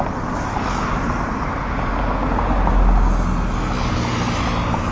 Traffic on Las Torres avenue during COVID-19 in phase 2 in León, Guanajuato. Mexico. Outside the Suzuki car agency.
This is a busy avenue. Although there are several vehicles passing in this quarantine, the difference in vehicle flow is very noticeable.
(I stopped to record this while I was going to buy my mouth covers.)
I made this recording on April 14th, 2020, at 5:42 p.m.
I used a Tascam DR-05X with its built-in microphones and a Tascam WS-11 windshield.
Original Recording:
Type: Stereo
Esta es una avenida con mucho tráfico. Aunque sí hay varios vehículos pasando en esta cuarentena, sí se nota mucho la diferencia de flujo vehicular.
(Me detuve a grabar esto mientras iba a comprar mis cubrebocas.)
Esta grabación la hice el 14 de abril 2020 a las 17:42 horas.
Guanajuato, México, April 2020